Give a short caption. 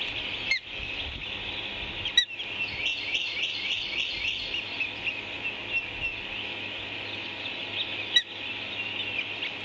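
Ospreys calling at the nest: a fast, continuous series of high whistled chirps.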